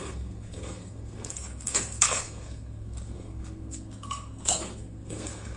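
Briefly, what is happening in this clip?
Close-miked eating sounds: a person chewing and smacking mouthfuls of rice and dal eaten by hand, with scattered short wet clicks. There are a few louder bursts.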